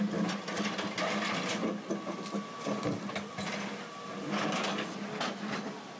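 John Deere 200C LC hydraulic excavator's diesel engine running with a steady drone, with irregular sharp knocks and clatter as its bucket digs among river rocks in the water.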